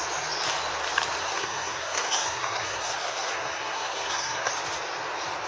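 Steady background hiss with a few faint, short ticks and rustles as artificial flower stems are handled and pushed into floral foam.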